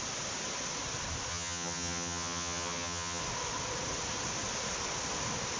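Steady wind noise on the microphone, with a freight train's locomotives approaching in the distance, heard only faintly under the wind.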